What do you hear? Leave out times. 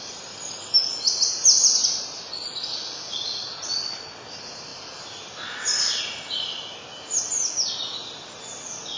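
Woodland birdsong: several songbirds singing in short repeated high phrases and trills, over faint background hiss.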